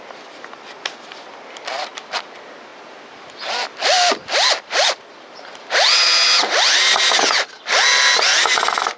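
Bosch PSB 1800 LI-2 18-volt cordless drill/driver driving a small screw into pine. It gives a few short blips of the trigger about three and a half seconds in, then three longer runs of the motor, each winding up in pitch as it starts.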